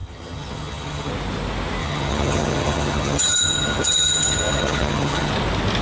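Bicycle bell rung in three quick strokes about three seconds in, the first two loudest and each ringing out briefly. Under it, a steady hiss of riding and street noise that fades in at the start.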